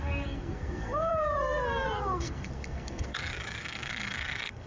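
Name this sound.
toddler voice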